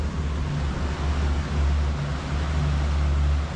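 Twin Suzuki DF200APX four-cylinder outboards running steadily at about 2,200 to 2,500 RPM during their break-in, a deep even hum over a steady rushing noise.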